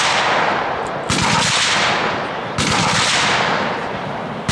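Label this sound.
machine gun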